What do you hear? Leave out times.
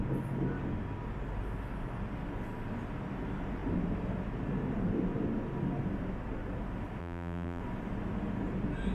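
Steady running noise inside a KTM Class 92 electric multiple unit in motion: a continuous low rumble of the wheels on the track that swells and eases slightly, with a faint steady tone and occasional small clicks.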